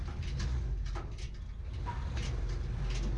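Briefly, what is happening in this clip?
Small motorcycle engine of a motorcycle-tricycle with a covered cab running steadily as it is ridden over a rough dirt yard, with frequent rattles and knocks from the cab and frame.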